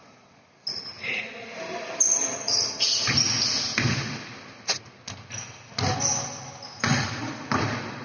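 Indoor basketball game sounds: after a brief lull, a basketball bouncing on the court, short high squeaks and players calling out.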